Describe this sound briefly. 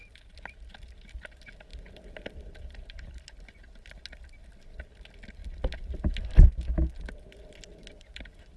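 Underwater sound picked up by a camera held under the surface while snorkeling over a reef: a steady crackle of short clicks over a low rumble, with a few muffled thumps.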